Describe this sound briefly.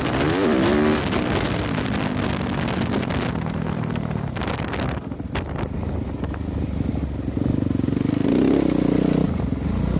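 2015 Yamaha YZ250F's four-stroke single-cylinder engine revving up and falling back again and again while riding a motocross track.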